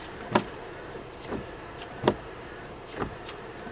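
Toyota RAV4 windscreen wipers sweeping a rain-wet windscreen, heard from inside the cabin: a knock at the end of each stroke, louder ones about every second and three-quarters with softer ones between, over a steady low hum.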